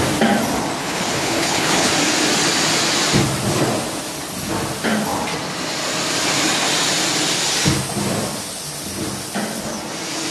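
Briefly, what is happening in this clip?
Automatic cup-filling and sealing machine running through its cycle.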